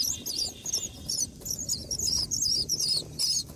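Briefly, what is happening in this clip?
Common myna nestlings begging.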